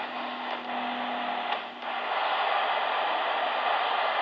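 Midland 77-800 AM CB radio hissing with band static through its speaker as it is tuned across channels. A faint low steady tone sits under the hiss at first; about two seconds in the hiss drops out briefly, then returns louder and steady as a new channel comes in.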